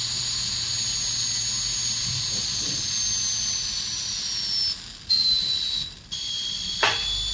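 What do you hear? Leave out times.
Paasche AB Turbo airbrush's air-driven turbine whining. Several short high whines each rise in pitch as the turbine spins up and cut off abruptly.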